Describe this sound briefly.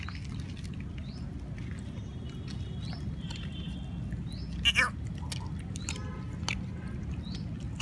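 A puppy eating boiled rice and chicken from a steel bowl.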